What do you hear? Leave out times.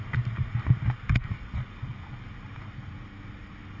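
Jump plane's engines droning steadily inside the cabin, with scattered knocks and bumps from the skydivers moving about.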